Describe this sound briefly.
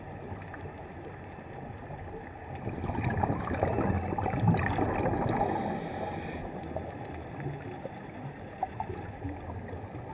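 Scuba diver breathing through a regulator, heard underwater through a camera housing.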